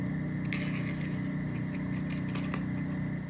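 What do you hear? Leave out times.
A homemade pirinola, a cardboard hexagon top on a popsicle-stick spindle, spinning on a hard floor.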